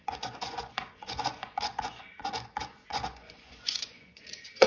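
A pen writing on paper, a quick run of short scratching strokes as a word is printed in block capitals, with a sharper tap near the end.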